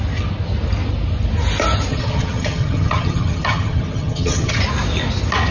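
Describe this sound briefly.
Plastic serving spoon scooping rice out of a steel pot, clicking and tapping against the pot rim and paper plates: about half a dozen light, irregular clicks.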